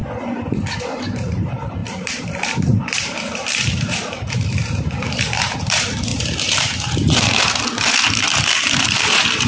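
Clear plastic wrapping crinkling and crackling as it is cut with a small blade and pulled off a spool of nylon thread, with irregular crackles that grow louder and busier in the last couple of seconds.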